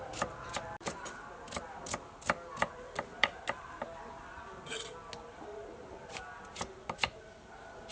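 Kitchen knife chopping raw potato and carrot on a cutting board: quick, irregular blade strikes, about two or three a second.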